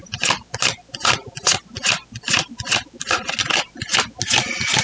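A deck of tarot cards being shuffled by hand: rhythmic papery swishes, about two to three a second, with a quicker flurry near the end.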